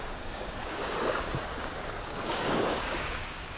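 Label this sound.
waves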